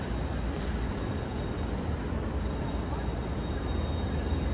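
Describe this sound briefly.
Busy city street traffic noise: a steady low rumble of vehicles with a constant hum, no single event standing out.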